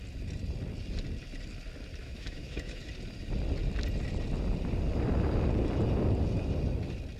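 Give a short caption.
Mountain bike rolling fast down a rocky dirt trail: wind rumbling over the microphone in swells that rise and fall with speed, over the crunch of tyres on gravel and the rattle of the bike.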